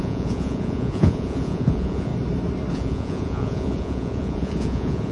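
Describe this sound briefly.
Steady low rumble heard inside a standing SEPTA Route 10 trolley car.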